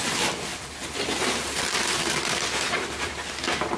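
Clear plastic packaging bag crinkling and rustling as it is handled and pulled open, with irregular sharp crackles, a louder one near the end.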